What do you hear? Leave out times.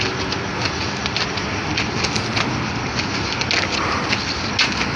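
Footsteps on a street.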